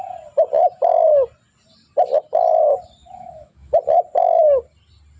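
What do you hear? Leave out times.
Spotted dove cooing over and over.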